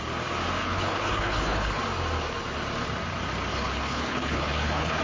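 A motor vehicle's engine running, a steady low rumble that starts suddenly and holds.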